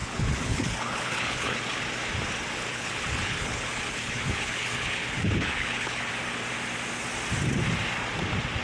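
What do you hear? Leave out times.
Gusty wind buffeting the microphone over a steady rushing background of wind.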